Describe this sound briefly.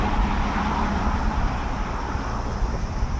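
Road traffic: two motor vehicles pass one after the other, each swelling up and fading away.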